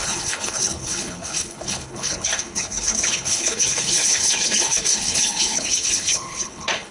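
Wire whisk stirring a starch-and-water slurry in a stainless steel mixing bowl, its wires scraping and rattling against the metal in a fast continuous clatter. The whisking stops near the end with one sharp clink of the whisk against the bowl.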